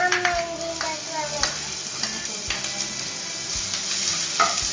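Chopped garlic and ginger sizzling in hot ghee and oil, stirred in a nonstick pan with a spatula. Several sharp clicks come from the spatula knocking against the pan.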